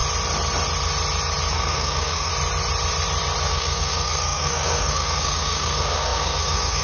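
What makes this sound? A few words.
airbrush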